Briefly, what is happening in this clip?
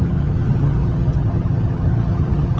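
2015 Toyota Corolla's engine idling, heard from inside the cabin as a steady low hum.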